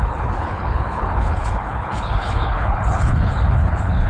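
Outdoor ambience: a low, fluctuating rumble like wind buffeting the microphone, with a few soft footstep thuds about three seconds in as the filmer moves around the bed.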